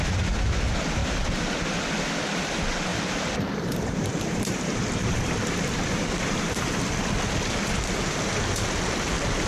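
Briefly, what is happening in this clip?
Steady rush of a small mountain stream tumbling down a rocky cascade.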